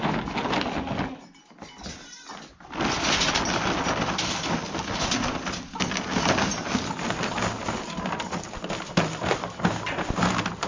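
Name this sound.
goat herd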